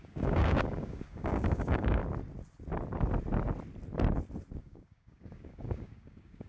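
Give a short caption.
Wind buffeting the microphone in loud, uneven gusts.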